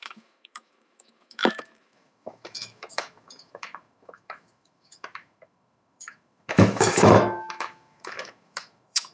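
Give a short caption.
Small metallic clicks, ticks and rattles of hand tools and loose metal parts as the chainring is taken off a Bafang BBS02 mid-drive motor.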